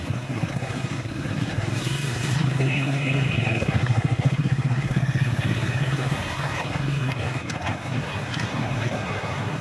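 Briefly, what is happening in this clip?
Busy street ambience of motorcycle and car engines running and passing, mixed with the chatter of many people.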